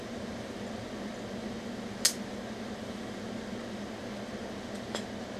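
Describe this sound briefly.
Steady electrical hum during TIG welding at about 80 amps, with a few short sharp ticks.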